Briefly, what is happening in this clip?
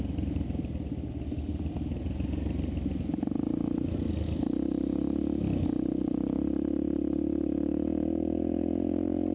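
Yamaha 125 dirt bike engine running up close under constantly changing throttle on a rough trail.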